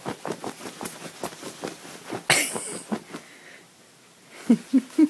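A toddler's playful noises: a quick run of short puffs of breath, a loud breathy blow about two and a half seconds in, then three short grunting voice sounds near the end.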